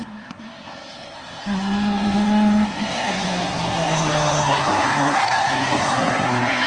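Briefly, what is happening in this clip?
Rally cars running hard on a tarmac stage. First a BMW E30's engine is heard pulling away.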